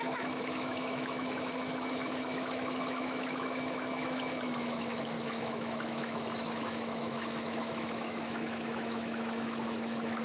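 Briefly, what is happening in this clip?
Electric foot spa running: a steady motor hum with water churning and bubbling in the basin.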